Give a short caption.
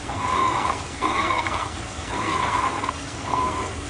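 Aquarium water trickling and gurgling in an on-and-off stream, with scattered small knocks and splashes.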